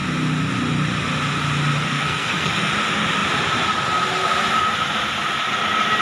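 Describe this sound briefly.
Hyundai H-1 van running in gear on a lift, its rear wheel spinning freely.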